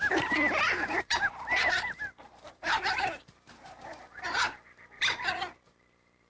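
Coyote pups giving several short bursts of yips and growls as they play-fight.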